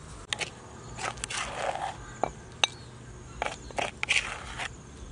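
Scattered scrapes and sharp clicks of a metal spoon scraping pounded paste out of a wooden mortar and tapping it into a ceramic bowl, with one louder click about halfway through.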